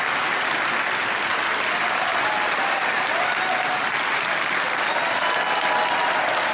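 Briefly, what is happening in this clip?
A concert audience applauding steadily.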